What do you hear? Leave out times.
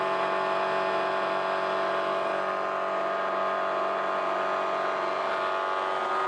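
DC motor belt-driving a home-built QEG generator replica, running at a steady speed with a constant hum made of several steady tones.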